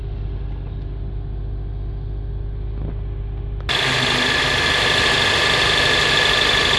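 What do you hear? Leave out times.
Honda Accord CL9's 2.4-litre DOHC i-VTEC four-cylinder idling steadily and smoothly.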